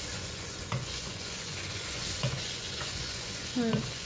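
Pork pieces and chopped vegetables in sauce sizzling steadily in a non-stick frying pan while being stirred with a wooden spatula, with a couple of sharp knocks of the spatula against the pan.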